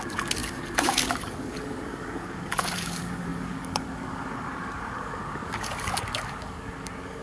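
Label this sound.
fish splashing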